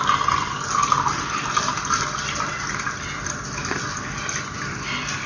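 Kitchen tap running faintly, filling a mug with water.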